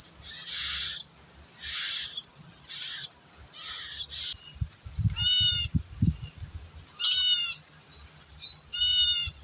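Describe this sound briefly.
Yellow-bellied prinia and its nestlings giving many short, high calls while the adult is at the nest, over a steady high-pitched insect drone.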